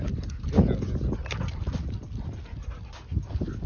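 Dogs play-fighting: short growls and vocal bursts among scuffling, with many small clicks and rustles and a low rumble throughout.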